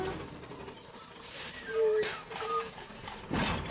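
A Peterbilt 320 CNG garbage truck with a Heil DuraPack 7000 side-loader body rolling to a stop, its brakes squealing in several high-pitched squeals. Short hisses of air come from the air brakes about two seconds in and again near the end.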